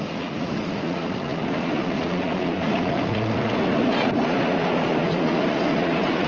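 Subway train pulling away from the platform: a steady rumble and rattle of the cars on the rails, with a few clacks of the wheels.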